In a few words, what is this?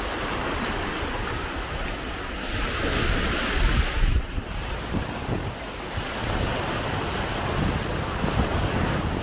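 surf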